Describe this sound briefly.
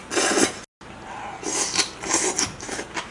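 Close-miked eating sounds.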